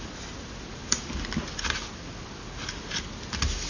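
Paper and card being handled on a table: a sharp click about a second in, then soft, faint rustling as paper pieces are pressed down and the card is moved.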